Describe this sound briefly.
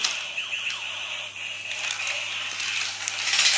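Small plastic toy car's gear mechanism whirring and ratcheting.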